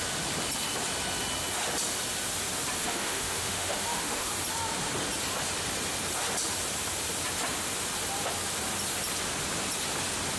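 Wrap-around case packer running: a loud, steady rush of machine noise with faint clicks now and then.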